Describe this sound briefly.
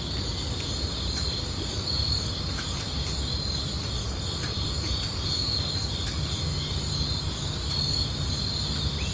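Outdoor chorus of insects: a steady, high, rapidly pulsing trill with a thinner continuous buzz above it, over a low background rumble.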